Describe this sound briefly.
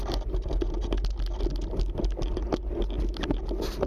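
Mountain bike riding down rocky dirt singletrack: steady wind buffeting on the camera microphone, with tyres crunching over dirt and stones and the bike rattling in many small clicks and knocks.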